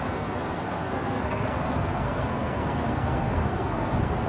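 Steady outdoor background noise: a low rumble with hiss above it, and no distinct events. The highest hiss thins out about one and a half seconds in.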